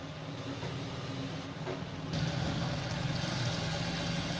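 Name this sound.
deep frying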